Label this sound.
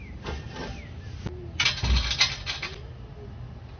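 bolts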